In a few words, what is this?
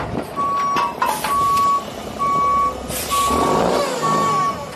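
reversing alarm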